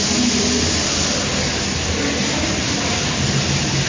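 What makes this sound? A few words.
water tap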